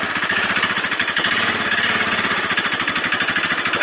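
Polaris ATV engine idling with a fast, even pulsing.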